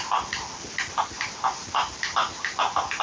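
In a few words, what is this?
drop spindle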